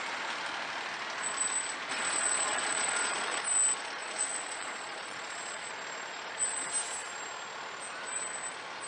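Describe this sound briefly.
Fire engines rolling slowly past, their engines running steadily.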